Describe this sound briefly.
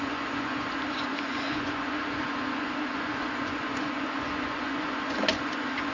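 Induction cooktop running with a steady hum and hiss under a pot of grape juice at a full boil, with a few faint clicks.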